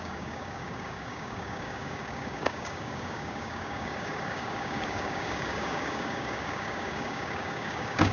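Steady noise of a running motor vehicle or traffic, with a sharp click about two and a half seconds in and a louder knock near the end.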